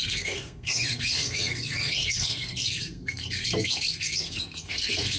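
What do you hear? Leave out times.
A paintbrush scrubbing a cement-based waterproofing slurry onto rough concrete.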